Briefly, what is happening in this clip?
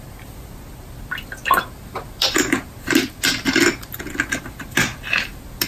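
Plastic screw cap of a PET drink bottle being twisted: faint, scattered clicks and crackles of the cap and bottle plastic.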